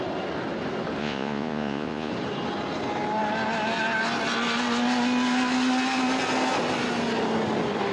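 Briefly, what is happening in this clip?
Fiat Punto Abarth race car engine revving hard on track, its note climbing and dropping with gear changes.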